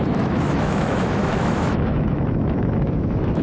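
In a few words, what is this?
wind noise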